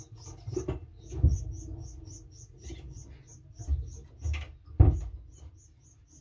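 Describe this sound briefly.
Fledgling canary cheeping.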